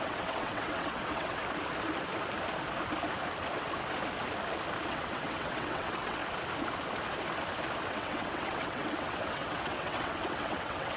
Fermignano PU, Italia - Torrente
Ho usato uno Zoom H2n con il filtro antivento nuovo di pacca.